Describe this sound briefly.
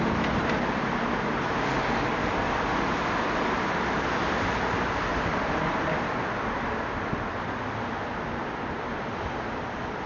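City street traffic.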